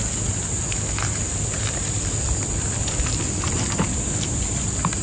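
Soft, wet squishing and a few faint clicks of gloved hands working a thick chilli spice paste onto a fish. A steady high insect drone runs underneath.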